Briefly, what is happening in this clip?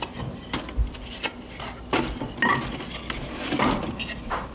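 Wood stove being lit and loaded.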